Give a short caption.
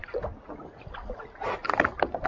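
Water splashing and lapping beside a boat as a hooked shark thrashes at the surface.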